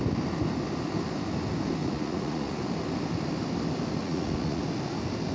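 Outdoor condenser unit of a 2010 Carrier 3-ton central air conditioner with a Copeland scroll compressor, running with a steady, even noise. The unit is malfunctioning: its condenser fan keeps switching on and off while the compressor runs.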